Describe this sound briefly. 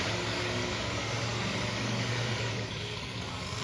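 Monster truck engine running hard.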